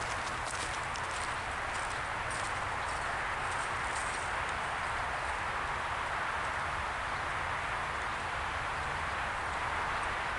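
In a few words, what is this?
footsteps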